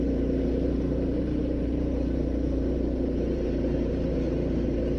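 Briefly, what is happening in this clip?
Mini bike's small engine running at a steady speed, without breaks.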